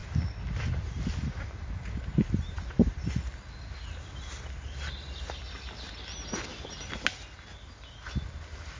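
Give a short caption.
Footsteps through long grass and camera handling: uneven low thuds and rustling.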